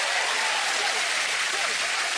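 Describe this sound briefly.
Studio audience applauding, a steady clatter of clapping with some cheering voices mixed in.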